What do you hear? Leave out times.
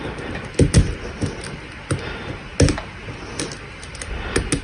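Scattered sharp metal clicks and ticks from a lock pick working the pins of a Medeco M3 cylinder held under tension, trying to rotate a bound pin.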